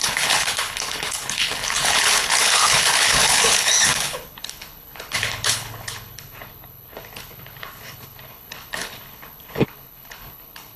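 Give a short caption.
Plastic wrapper of a pack of cream-filled wafer rolls crinkling as it is handled.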